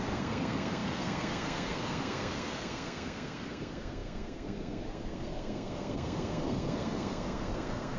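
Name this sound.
ocean waves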